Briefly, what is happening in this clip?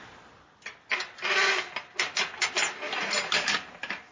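Steel pipe bolt and latch of a chain-link gate being worked by hand.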